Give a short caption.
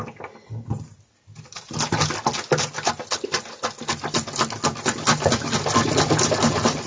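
A 2-quart bottle of water and orange drink-mix powder being shaken hard to dissolve the powder, the liquid sloshing and splashing inside in rapid, dense strokes. There are two long bouts of shaking with a short pause between them.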